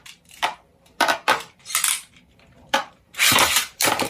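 Two Beyblade Burst spinning tops, Wonder Valtryek and Rock Devil, clashing in a plastic stadium: a series of sharp plastic clacks, with longer rattling scrapes about three and a half seconds in and the loudest hit near the end.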